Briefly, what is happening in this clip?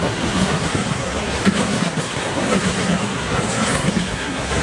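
Coal cars of a long freight train rolling past. Their steel wheels clack over the rail joints in a steady, regular beat over a continuous rumble.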